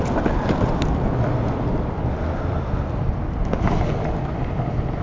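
Longboard wheels rolling over a rough tarmac path, a steady rumble, with wind buffeting the microphone and a few short clicks.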